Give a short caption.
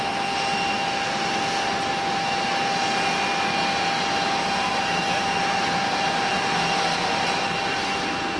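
Airbus A340-300's four CFM56 turbofan engines as the airliner rolls out and slows after landing.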